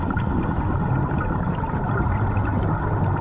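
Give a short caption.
Muffled underwater noise on a scuba dive: a steady drone with bubbling and gurgling from the divers' regulators.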